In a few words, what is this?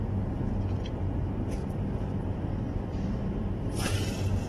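fishing reel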